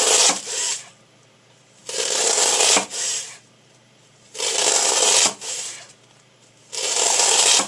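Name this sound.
knife cutting foam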